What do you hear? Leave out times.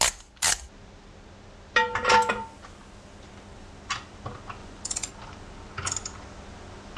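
A 3/8-inch drive click-type torque wrench, set to 18 ft-lb, being worked bolt by bolt around a three-piece wheel's assembly bolts.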